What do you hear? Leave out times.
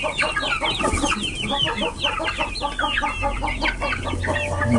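A flock of young chickens cheeping and clucking without pause while they scramble for corn, a dense run of short high chirps.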